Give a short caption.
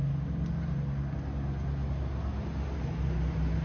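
Street traffic noise: a steady low motor hum over a wash of road noise.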